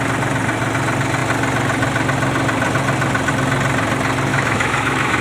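A vehicle's engine running steadily with an even, low hum, heard from on board as it drives along a flooded road.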